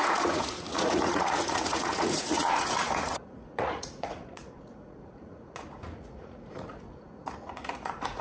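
Plastic bag crinkling as a bag of round cookies is tipped into a clear plastic storage canister, lasting about three and a half seconds. Then scattered light clicks and taps as the canister's push-button lid is handled and fitted.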